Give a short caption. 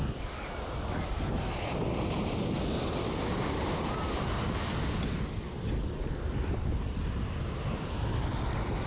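Ocean surf washing onto a sandy beach, with wind buffeting the microphone.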